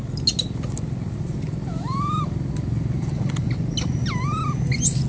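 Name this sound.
monkey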